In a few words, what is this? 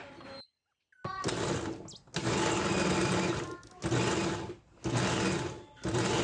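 food processor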